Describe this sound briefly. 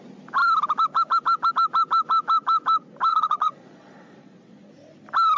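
Zebra dove (perkutut) singing.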